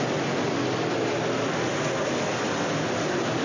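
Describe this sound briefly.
A field of dirt track modified race cars running at speed together, their V8 engines making a loud, steady, blended drone with no breaks.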